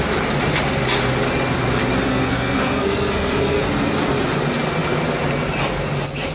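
Heavy cargo truck's diesel engine running steadily at low speed on a steep grade, a continuous low hum under a broad mechanical noise.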